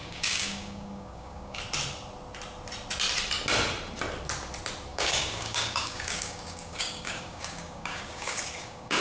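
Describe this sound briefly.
Hands unpacking kit parts: cardboard box flaps pulled open and a plastic case taken out and set down, giving irregular sharp clicks, knocks and rustles.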